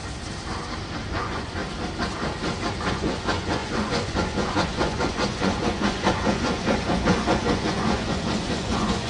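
Bulleid Battle of Britain class three-cylinder steam locomotive 34067 Tangmere working hard with a loaded train, its exhaust beats at about three a second growing louder as it approaches, over a steady hiss of steam.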